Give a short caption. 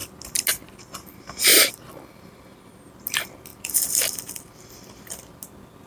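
Close-up mouth sounds of someone eating crispy breaded air-fried chicken strips: a handful of sharp crunches as the coating is bitten and chewed.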